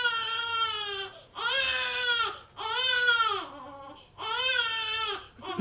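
A pet animal giving about five long wailing cries, each rising and then falling in pitch, with short gaps between them: a hostile warning aimed at another animal that it seems about to attack.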